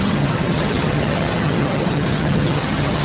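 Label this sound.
thunderstorm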